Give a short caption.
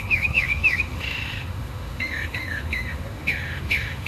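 Songbirds singing.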